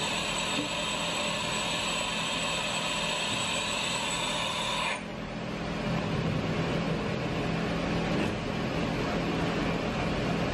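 Doosan DBC130II horizontal boring mill running: a high multi-tone whine cuts off suddenly about five and a half seconds in, then a steadier, lower mechanical hum follows as the spindle head travels away from its right-angle attachment head.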